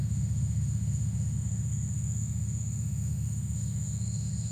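Insects shrilling in one steady, high continuous tone, with a second, slightly lower insect chorus joining near the end, over a steady low rumble.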